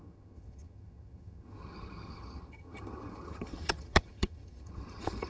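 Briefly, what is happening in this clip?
Breathing close to the microphone, in slow hissing swells.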